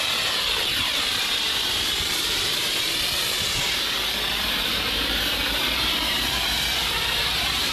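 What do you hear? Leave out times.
High-pressure wash lance at a self-service car wash spraying foam against a vehicle's underside and tyre.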